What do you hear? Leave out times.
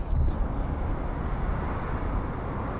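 Outdoor ambient noise: a steady low rumble with a hiss over it.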